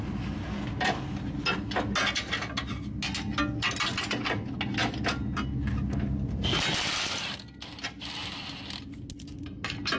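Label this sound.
impact wrench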